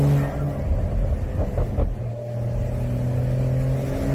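Porsche 911 (992) 4S's twin-turbo flat-six engine and exhaust pulling under acceleration, its pitch rising steadily, with a brief break and a couple of sharp cracks about two seconds in before it climbs again. Heard from the driver's seat with the roof down.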